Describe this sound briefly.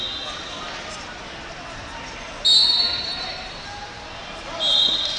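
Short, shrill blasts of referees' whistles from the surrounding wrestling mats, about eight of them spread through the stretch. Under them runs a steady din of spectators' chatter and shouted calls.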